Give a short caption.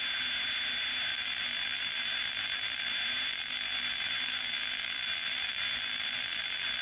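Steady in-flight noise of a Piper Cherokee single-engine light aircraft in cruise: an even hiss with a thin, steady high whine over it, unchanging throughout.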